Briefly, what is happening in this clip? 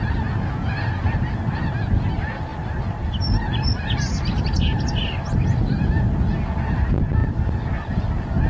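A large flock of geese honking continuously, a dense chorus of many overlapping calls, over a low rumble.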